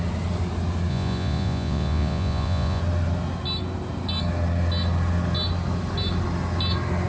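Kubota DC-93 rice combine harvester running steadily under load, its diesel engine and threshing machinery working as it cuts and threshes rice. From about three and a half seconds in, six short high beeps sound at an even pace, about two-thirds of a second apart.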